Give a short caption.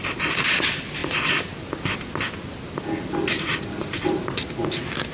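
Pen writing on graph paper: soft, short scratching strokes with light taps as the tip touches down, forming numbers and symbols.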